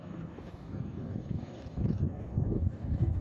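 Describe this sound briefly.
Wind buffeting the microphone of a riding electric unicycle.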